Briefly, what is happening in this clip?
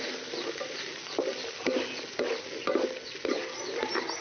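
A metal spoon clinking and scraping as it stirs a liquid mixture in a ceramic bowl.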